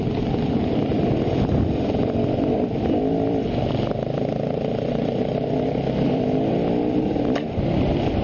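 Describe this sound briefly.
Dirt bike engine running hard at trail speed, heard from the rider's helmet, its revs rising and falling with the throttle.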